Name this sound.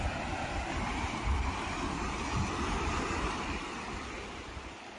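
ocean waves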